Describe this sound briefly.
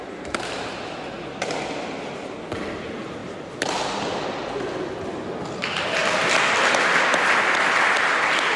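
Bare-hand Basque pelota rally.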